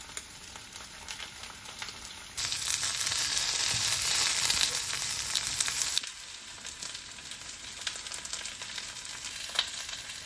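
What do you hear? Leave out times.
Food sizzling in a frying pan, a steady hiss that jumps between louder and quieter in several abrupt cuts.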